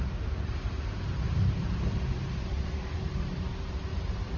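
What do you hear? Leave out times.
Steady low rumble of cars, engines idling and traffic moving, with a faint steady hum.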